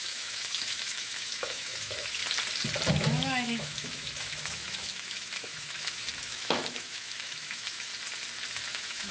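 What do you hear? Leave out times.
Seasoned vegetables frying in hot sesame oil in a pan: a steady sizzling hiss.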